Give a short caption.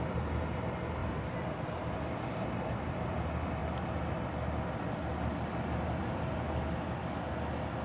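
Hitachi diesel-electric locomotive running steadily as it rolls slowly in with its train: a low engine drone with a steady hum over it.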